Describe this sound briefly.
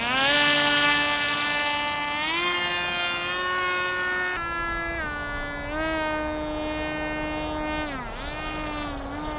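Electric motor and propeller of a small thin-foam RC F-22 model plane whining in flight.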